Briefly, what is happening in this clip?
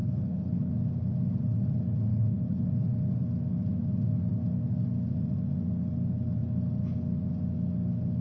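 Steady low mechanical hum with a constant mid-pitched tone over it, the ambient drone of a machine room such as a data hall.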